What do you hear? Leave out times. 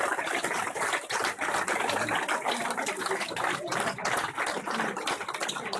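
Crowd applauding.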